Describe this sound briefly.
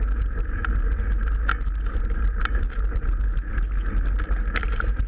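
Mountain bike ridden along a rough dirt track: a continuous loud rumble of wind and vibration, with constant rattling clicks from the bike going over the uneven ground.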